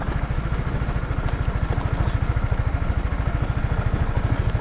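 Single-cylinder motorcycle engine of a Honda CBR150R running at low, steady revs, with an even, rapid pulse from its exhaust.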